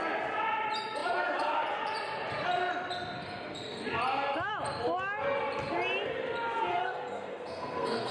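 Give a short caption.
Gym crowd voices and shouts with sneakers squeaking on the hardwood court.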